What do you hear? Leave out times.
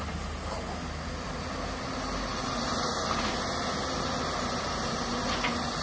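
Hyundai crawler excavator's diesel engine and hydraulics running steadily as it swings and dumps buckets of sand into a dump truck's steel bed, with a faint high whine rising and falling.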